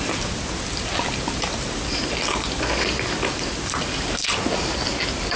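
A person chewing a mouthful of hamburger close to the microphone: soft, scattered wet mouth clicks and smacks, the loudest about four seconds in.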